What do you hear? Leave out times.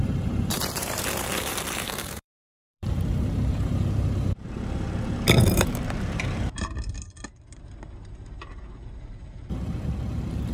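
A series of hard plastic toys and a clear plastic food container cracking, snapping and crunching as a car's tyre rolls over them on asphalt, several separate crushes with sharp loud cracks. Between them the car rolls slowly with a low, steady rumble.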